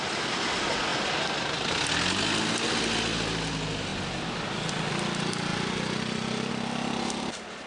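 A motor vehicle engine running close by over a steady rush of street noise, its pitch rising and falling around two seconds in; the sound cuts off abruptly about seven seconds in.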